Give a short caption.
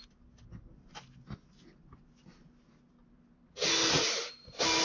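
Cordless drill/driver running into the sculpture's wooden base board in short bursts.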